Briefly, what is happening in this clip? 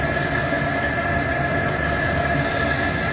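Kitchen faucet running steadily into a sink, with a steady high tone in the rush of water.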